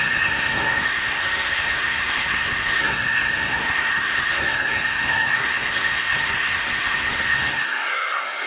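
Miniature mixer-grinder's small electric motor running as it grinds a dried red chili, garlic and spices: it starts suddenly and its whine rises as it spins up. The pitch sags and picks up again twice, then winds down near the end.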